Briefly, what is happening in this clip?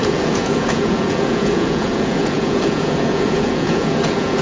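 Steady hum from parked Frecciarossa high-speed electric trains, whose onboard equipment runs while they stand at the platform, with a few faint clicks.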